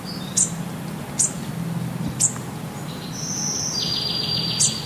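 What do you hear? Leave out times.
Small birds chirping: short high chirps throughout.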